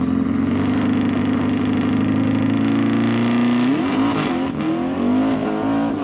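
Drag car's engine revving hard: the pitch climbs quickly, holds at steady high revs for about four seconds, then wavers up and down.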